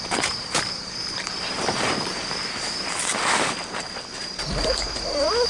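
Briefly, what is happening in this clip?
Crickets trilling in a steady, high, even tone, with scattered sharp clicks and knocks from a tent's buckles and pole being fitted.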